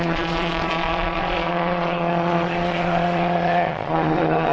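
Car engine running at high, steady revs, its pitch shifting about four seconds in.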